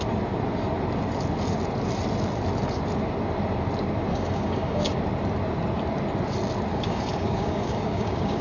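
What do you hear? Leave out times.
Steady background noise inside a car cabin, with a few faint sharp clicks as corn on the cob is bitten and chewed.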